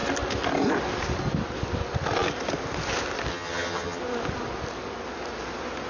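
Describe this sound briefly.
Honeybees from a nucleus colony buzzing steadily around their nuc box, an active colony, with scattered short clicks and rustles of handling.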